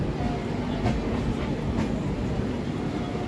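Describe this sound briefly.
LHB passenger coaches rolling slowly into a station: a steady rail rumble with a few wheel clicks over the track.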